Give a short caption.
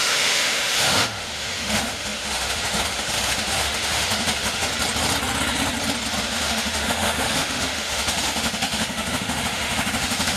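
Lifted mud truck's engine running under the steady hiss of pressure-washer spray.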